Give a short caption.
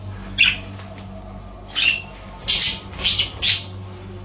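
Budgerigars chirping and squawking: many short, sharp calls in irregular clusters.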